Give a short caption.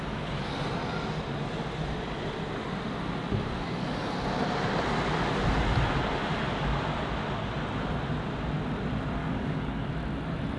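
City road traffic: a steady noise of vehicles on a busy street.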